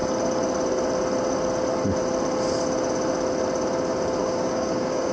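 Steady electrical hum: a constant mid tone and a high whine over hiss, with a short soft thud about two seconds in and a brief hiss just after.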